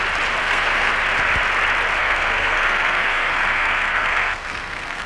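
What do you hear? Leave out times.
Audience applauding in a large hall.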